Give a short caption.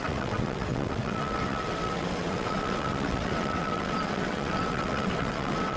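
Diesel dump truck engine running steadily with a constant hum while its hydraulic hoist raises a box loaded with rip-rap boulders.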